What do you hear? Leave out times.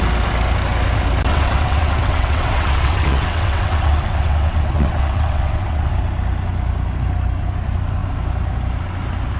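Vintage Fordson tractor engine running steadily under load while pulling a plough.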